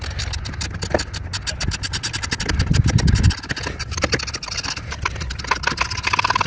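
Hand ratchet clicking rapidly as it runs a bolt down on the oil catch can's mounting bracket, stopping abruptly near the end. A low rumbling knock comes about two and a half seconds in.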